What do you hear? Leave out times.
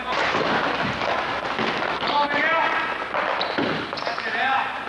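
Indistinct shouting and chatter of hockey players in a large indoor rink, with a ball and sticks clacking and bouncing on the hard floor.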